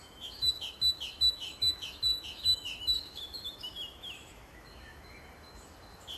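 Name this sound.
bird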